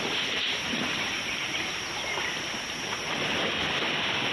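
Elephants splashing and sloshing in a muddy waterhole, over wind on the microphone that grows stronger in the second half. A few short bird calls come through at the start and again midway.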